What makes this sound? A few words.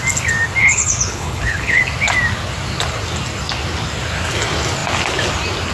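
bird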